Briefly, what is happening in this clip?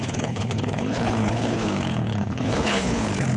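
Several motorcycle engines revving at once, their pitches rising and falling and crossing one another.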